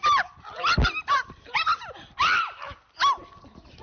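Women yelling and shrieking in a physical scuffle: a string of short, high-pitched cries, with a dull thump about a second in.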